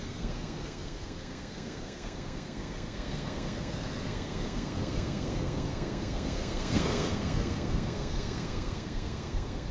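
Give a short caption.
Ocean surf breaking against a coral rock shelf, a steady rush that swells and eases with the waves, with wind buffeting the microphone.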